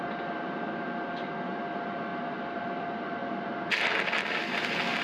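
Stick-welding arc from a 7016 electrode frying steadily with a steady hum, as a steel deck plate is tack-welded to a rib. About three and a half seconds in, the sound turns abruptly louder, brighter and more crackly.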